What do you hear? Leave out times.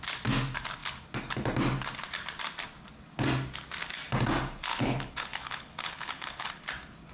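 MoYu WeiLong WRM 2021 3x3 speedcube being turned one-handed at speed: rapid bursts of clacking turns with brief pauses between them.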